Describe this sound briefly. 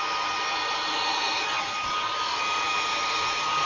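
Hand-held hair dryer running steadily, its motor whining at one fixed pitch over the rush of air as it blows across wet acrylic paint.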